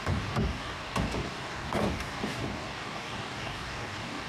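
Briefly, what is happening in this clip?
Wooden boards knocking against the enclosure frame as they are set into place: a quick run of sharp, separate knocks, about eight of them.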